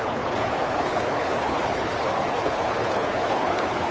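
Steady rushing outdoor noise, with a few faint ticks.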